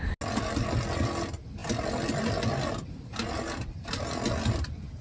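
Electric sailboat winch running, hoisting a person up the mast, in several stretches broken by short stops.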